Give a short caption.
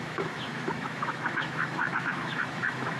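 A flock of ducks quacking in short calls.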